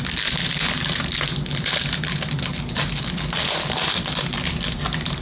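Baseball card pack wrappers crinkling in irregular bursts as they are opened and crumpled by hand.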